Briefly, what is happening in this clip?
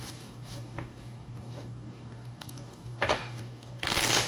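A deck of oracle cards shuffled by hand: papery riffles and rustles.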